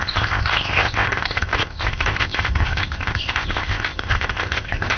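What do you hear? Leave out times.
Young chickens clucking and peeping softly as they feed, with many quick taps of beaks pecking grain from a pan.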